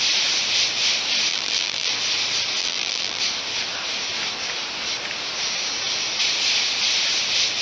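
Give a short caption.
Steady, high buzzing hiss of an insect chorus in the forest, unbroken throughout.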